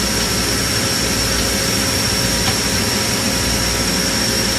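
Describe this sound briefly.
Tsugami BS20-III Swiss-type CNC lathe running a machining cycle: a steady machine hum with a high, thin whine, over the hiss of cutting coolant spraying onto the work.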